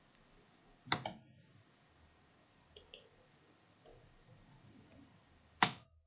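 Computer mouse button clicks: two sharp clicks, about half a second in and about five and a half seconds in, with two faint quick clicks in between.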